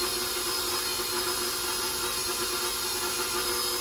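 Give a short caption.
KitchenAid Professional 6 stand mixer motor running at speed, the paddle beating hot choux paste as egg is added; the mixer is turned up to drive the steam out of the dough.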